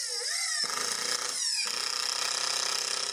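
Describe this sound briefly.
Cordless impact driver driving a screw into a wooden 2x4 frame.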